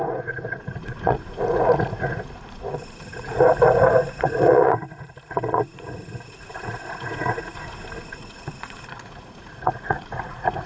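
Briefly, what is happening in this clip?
Underwater sound through a camera's waterproof housing.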